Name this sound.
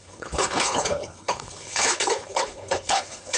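dishes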